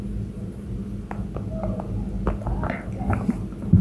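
Low steady hum of a quiet room, with faint scattered ticks from handling a tablet touchscreen and one sharp click about four seconds in.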